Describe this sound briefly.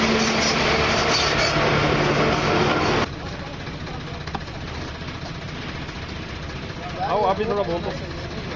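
Diesel engines of asphalt road-paving machines, a paver and a road roller, running steadily at close range with a constant low engine hum.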